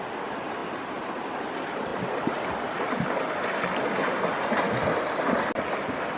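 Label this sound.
splashing water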